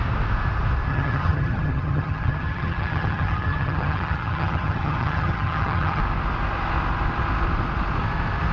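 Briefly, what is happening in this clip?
Steady engine and road rumble of a micro-bus motorhome driving along.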